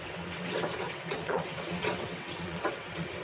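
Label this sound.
kitchen tongs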